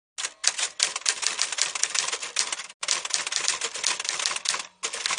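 Typewriter keys clacking in a quick, uneven run of strikes, about three loud ones a second among softer ones, with two brief pauses before stopping.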